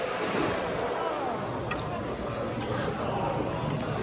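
Indistinct background voices and steady room noise in a large school cafeteria, with no clear words.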